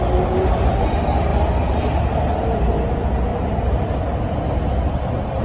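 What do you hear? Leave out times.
A MARTA rapid-transit train accelerating out of the station and drawing away: a steady rumble of wheels on rail.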